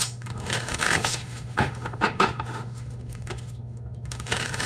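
A tarot deck shuffled by hand: sharp card taps and the rustle of cards sliding against each other in short bursts, the longest about a second in and again near the end, over a faint steady low hum.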